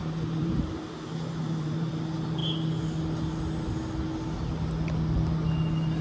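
Waratah double-deck electric passenger train running slowly into the platform and coming to a stop, with a steady low electric hum. A brief chirp comes about two and a half seconds in, and short high beeps start near the end.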